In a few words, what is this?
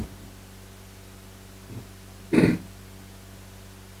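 laughter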